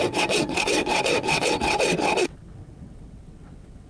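Hand file rasping back and forth on a cast silver Tuareg cross, in a quick, even run of strokes. It cuts off suddenly about two and a half seconds in, leaving only faint background.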